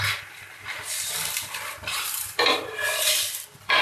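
Flat metal spatula scraping and pressing a palak paratha around a nonstick tawa, over a faint sizzle of the paratha frying in oil. Two sharper clatters of the spatula against the pan, about two and a half seconds in and again near the end.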